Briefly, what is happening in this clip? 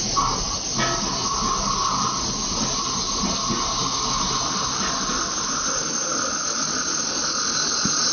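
Metal lathe turning the outside of a cast-aluminium wok body.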